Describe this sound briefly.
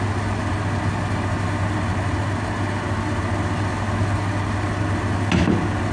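Egg and kimchi frying in a nonstick wok on a gas burner under a steady low kitchen hum.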